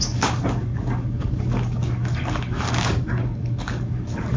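Cardboard shipping box being opened by hand: the lid and paper packing rustle and crackle in irregular bursts, with a couple of sharper cracks early on.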